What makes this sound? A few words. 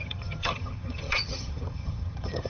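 footsteps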